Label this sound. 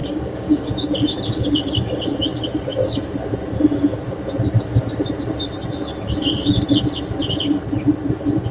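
birds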